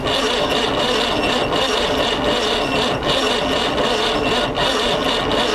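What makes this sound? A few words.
diesel engine starter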